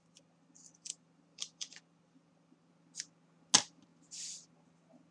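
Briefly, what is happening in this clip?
Double-sided tape being pulled off its roll and pressed along the edge of a cardboard sheet.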